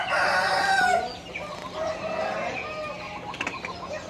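A rooster crowing, the crow ending about a second in, followed by fainter chicken calls.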